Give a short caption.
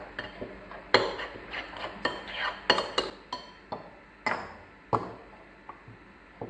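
Metal spoon stirring and scraping a thick tomato-paste sauce in a ceramic bowl.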